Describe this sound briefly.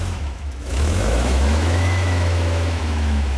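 Freshly built 1914cc air-cooled VW flat-four with dual 44 IDF Weber carburetors running on a test stand, idling.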